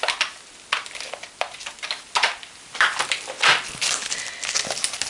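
Handling noise of unpacking: a clear plastic tray of small pigment jars and its plastic wrapping being handled, with scattered clicks and crinkling, busier in the second half, and one sharp knock about three and a half seconds in.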